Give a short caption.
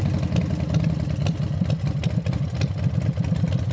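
A steady, engine-like low rumble with a fast, dense crackle.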